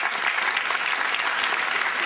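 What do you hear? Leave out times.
Lecture audience applauding steadily after the closing thank-you.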